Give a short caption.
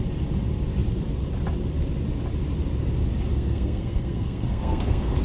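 Electric commuter train running at speed, heard from inside the passenger car: a steady rumble of wheels on rail.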